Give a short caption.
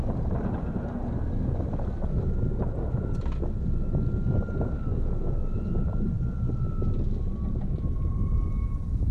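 Wind buffeting the microphone over a Suzuki 90 outboard motor running at low trolling speed, with a faint thin tone slowly falling in pitch.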